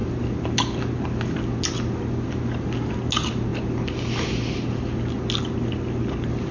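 Close-miked chewing and biting of chicken wings, with a handful of short, sharp mouth clicks and smacks a second or more apart.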